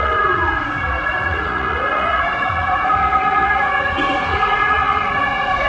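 Fire truck siren wailing: the pitch falls, climbs back up over a couple of seconds, holds high, and starts falling again near the end. A low rumble of traffic runs underneath.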